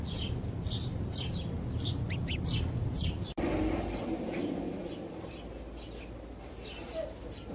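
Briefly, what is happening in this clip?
House sparrows chirping.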